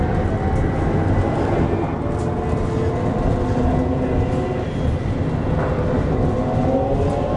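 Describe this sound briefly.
Electric traction motor of a 2001 Gillig Phantom trolleybus, a rebuilt motor from the old AMG trolleybuses, heard from inside the bus over road rumble.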